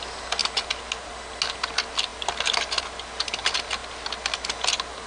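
Typing on a computer keyboard: a run of faint, irregularly spaced keystrokes.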